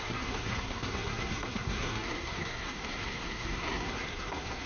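Toyota Kijang Super's carbureted four-cylinder engine idling steadily. The owner's complaint is that it stumbles ('brebet'), as if about to die, when the throttle is opened.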